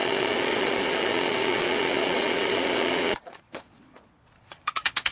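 A small electric motor running steadily with a buzzing hum, stopping abruptly about three seconds in. Near the end, a fast, even run of about a dozen sharp clicks lasting about a second.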